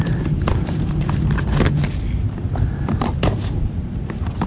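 Plastic DVD cases clacking as they are handled and set down, a handful of sharp clicks spread a second or so apart over a low steady background rumble.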